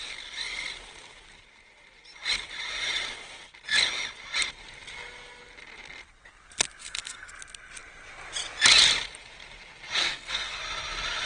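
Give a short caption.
HPI E-Firestorm Flux electric RC truck heard from its own onboard camera: the brushless motor and drivetrain whine, rising and falling in pitch as it speeds up and slows.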